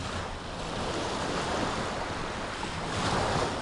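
Small surf waves washing and lapping at the shoreline, with wind buffeting the microphone. A wave washes in a little louder about three seconds in.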